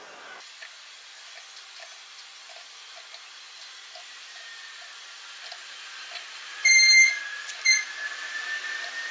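Felt-tip marker squeaking as it is drawn around a tube: a loud high squeal about six and a half seconds in and a short one a second later, over faint regular ticking about twice a second.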